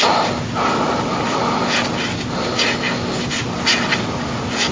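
Trading cards sliding against one another as a handful is fanned and shuffled through by hand: faint rustling with a few soft clicks of card edges.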